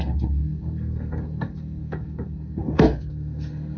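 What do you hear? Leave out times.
Metal and plastic espresso-maker parts being set down one at a time on a rubber mat: a few separate knocks.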